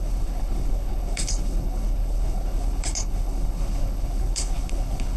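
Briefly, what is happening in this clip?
Clicks of a computer mouse and keyboard.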